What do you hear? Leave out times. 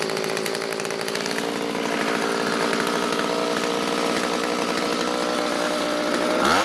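Vintage 1970s Husqvarna 32, a 32cc two-stroke chainsaw powerhead with no bar or chain, firing up and settling from a fast idle into a steady idle.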